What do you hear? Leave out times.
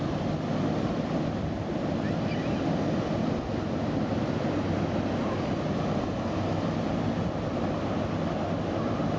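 Ocean surf breaking and washing in over the shallows, a steady, continuous rush of waves.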